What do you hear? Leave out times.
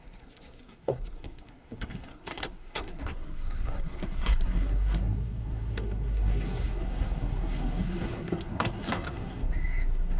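Kei truck heard from inside the cab as it pulls away and gets up to speed. A few clicks and knocks first.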